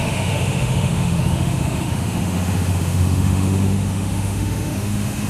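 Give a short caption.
Coach bus engine pulling up a steep wet grade and passing close by.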